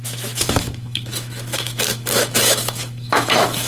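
A knife slitting the packing tape on a cardboard box in a series of short scrapes, then the tape tearing and the cardboard flaps rustling as the box is pulled open, loudest a little past three seconds in.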